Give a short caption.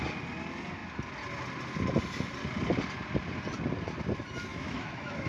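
DD950B hydraulic pile driver's engine running with hydraulics working and occasional knocks as a steel crash-barrier post is set under the hammer.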